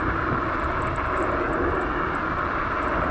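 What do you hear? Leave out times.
Steady rush of wind over the camera's microphone, mixed with tyre noise on rough, cracked asphalt, as a VSETT 11+ electric scooter rides at high speed.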